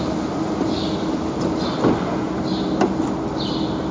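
City-centre street ambience: a steady low hum over a background of traffic-like noise, with short high chirps roughly once a second and two sharp knocks, about two and three seconds in.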